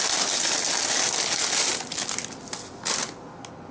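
Crinkling of a plaster-of-Paris roll's wrapper being opened and handled, dense for about two seconds, then dying away, with one more short crinkle about three seconds in.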